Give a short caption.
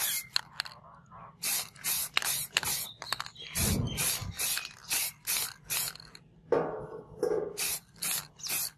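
Angle grinder grinding down the cast brass guard of a chopper.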